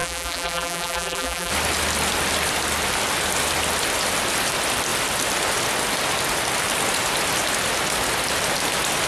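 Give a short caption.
Steady rain falling: an even hiss with scattered drop ticks.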